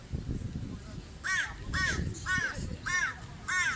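A bird calling five times in a quick, even series, about two short calls a second, starting a little before halfway.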